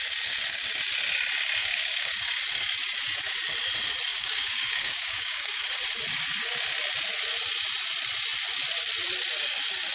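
Automatic tyre inflation test rig running: a steady, loud hiss as the wheel spins with the compressed-air line fed through its hub coupling.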